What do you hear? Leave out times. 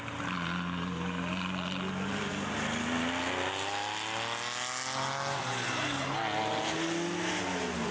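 Porsche 911 RS 3.0 rally car's air-cooled flat-six engine driven hard, its note climbing in pitch again and again and dropping at each gear change and lift-off as the car passes.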